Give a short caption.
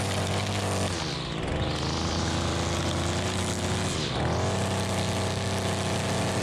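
String trimmer's small engine running at high speed as its line edges along a concrete sidewalk.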